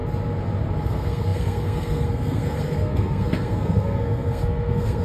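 Steady low rumble of a large hall's background noise, with a faint steady hum from the sound system and a couple of faint clicks.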